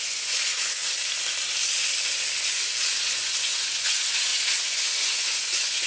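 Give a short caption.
Pork searing in a very hot cast iron wok: a steady, continuous sizzle of meat frying in oil.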